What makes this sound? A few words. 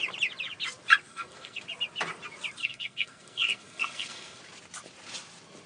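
chicken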